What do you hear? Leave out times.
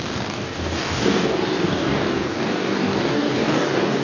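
A pack of chopper motorcycles riding by, their engines running loud and continuous.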